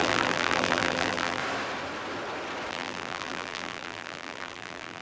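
A load of coal pouring out of a tipper lorry onto a heap: a loud rushing rattle of lumps, loudest at first and slowly dying away over several seconds.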